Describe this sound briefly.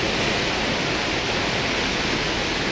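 Steady rushing of a river in flood, its muddy water running high and still rising.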